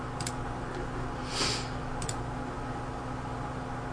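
A few faint, sharp computer mouse clicks, one about half a second in and a quick double click a little past two seconds, with a short soft hiss between them over a low steady hum.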